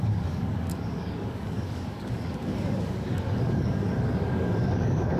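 Low, steady jet rumble of a twin-engine widebody airliner passing high overhead, swelling a little before one sharp click near the end.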